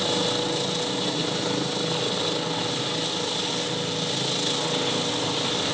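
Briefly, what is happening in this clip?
Eurocopter EC135 P2 helicopter in flight overhead: the steady whine of its turbine engines and tail rotor over the rush of the main rotor.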